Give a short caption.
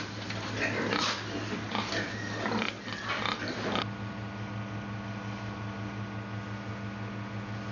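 Fattening pigs grunting in a crowded pen over a steady mechanical hum.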